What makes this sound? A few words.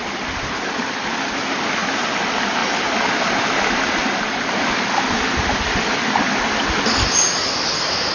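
stream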